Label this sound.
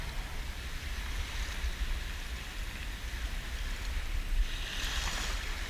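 waves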